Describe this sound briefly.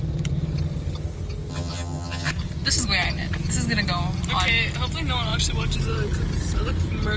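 Steady low rumble of a car driving, heard inside the cabin from the back seat, under talking.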